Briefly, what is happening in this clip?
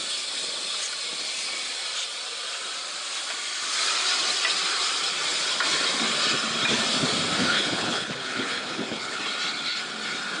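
Narrow-gauge steam locomotive running slowly toward and past with a steady hiss of steam.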